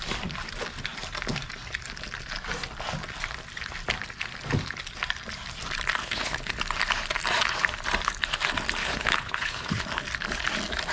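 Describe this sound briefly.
A litter of puppies eating thick wet mush from a stainless steel bowl.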